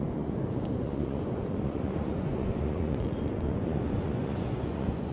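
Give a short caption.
Ocean surf washing onto a sandy beach, mixed with wind rushing over the microphone.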